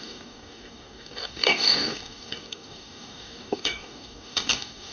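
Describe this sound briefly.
Cutlery clinking and knocking against a plate, as when a knife cuts a filled wrap into pieces.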